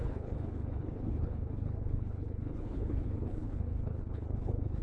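Steady riding noise on a moving Yamaha XMAX 300 scooter: its single-cylinder engine, the road and rumbling wind blend into one low, even roar.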